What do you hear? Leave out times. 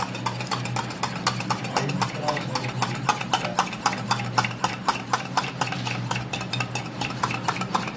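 Eggs being beaten in a bowl.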